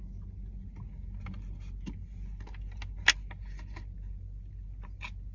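Light crinkling and clicking of a plastic water bottle being handled, with one sharper click about three seconds in, over a steady low hum inside a car.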